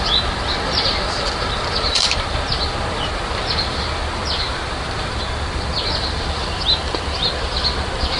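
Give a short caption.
Small birds chirping over and over in short, high, falling notes.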